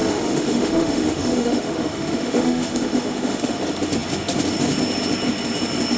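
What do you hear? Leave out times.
Passenger train rounding a curve: the wheel flanges squeal in a steady high-pitched whine over the rumble and clatter of the wheels on the track, heard through an open coach door.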